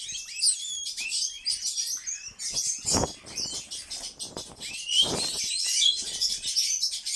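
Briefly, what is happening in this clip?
Tame common starling singing at close range: a continuous, varied jumble of short whistles, chirps, clicks and rattles.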